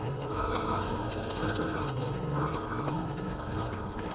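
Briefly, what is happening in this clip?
Caterpillar 247B compact track loader's diesel engine running steadily while the machine drives and lifts its bucket.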